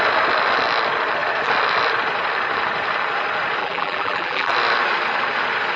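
Steady road and engine noise of a moving car, heard from inside the cabin, with two brief clicks about three seconds apart.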